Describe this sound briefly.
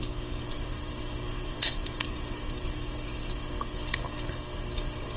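Daicamping DL7 titanium multi-tool being handled.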